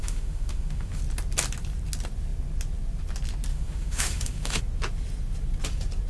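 Foil trading-card pack wrappers and card packaging being handled: scattered crinkles and light clicks, with louder crackles about one and a half seconds in and again around four to five seconds in, over a low steady hum.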